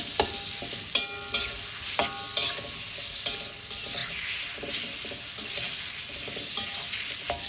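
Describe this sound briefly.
Chicken pieces sizzling in oil in a wok, being briefly fried and stirred, with frequent clinks and scrapes of a metal spatula against the pan over the steady sizzle.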